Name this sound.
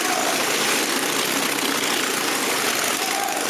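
motorcycle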